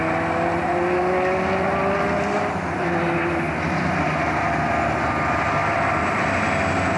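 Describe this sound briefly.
Diesel engines of several loaded logging trucks running in convoy.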